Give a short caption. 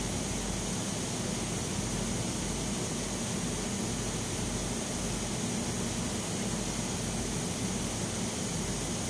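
Steady, loud drone of industrial machinery: a constant rush of air-like noise over a low hum, unchanging throughout.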